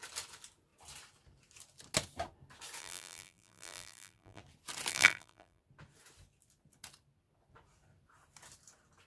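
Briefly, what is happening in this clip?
Clear plastic parts bags rustling and crinkling in bursts as they are handled and set down.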